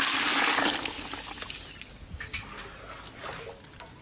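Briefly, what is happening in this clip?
A stream of running water pours into a plastic bucket of river snails, filling it to wash the snails.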